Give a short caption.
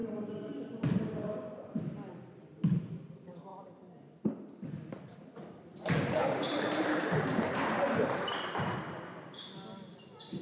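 Basketball game in a reverberant gym: the ball bounces on the court, sneakers squeak, and players and spectators call out.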